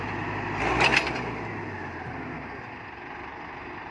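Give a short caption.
Tractor-mounted pile-boring rig at work: the tractor's diesel engine runs steadily, driving the drill.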